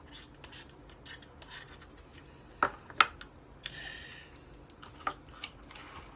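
A spoon clicking and scraping against a plastic yogurt cup, with two sharp knocks near the middle as the cup is set down on the desk, and another knock about five seconds in.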